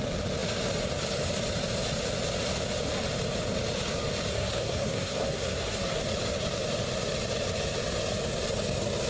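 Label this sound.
balloon burner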